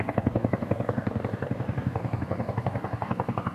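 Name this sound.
helicopter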